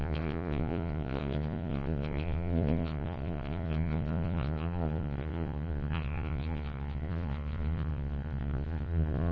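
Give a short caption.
Motor scooter running at low speed over a rough, wet dirt track: a steady low engine and ride rumble, broken by frequent short clicks and knocks.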